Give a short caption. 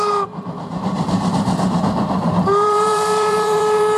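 Steam locomotive whistle blowing the grade-crossing signal: two long blasts, one short.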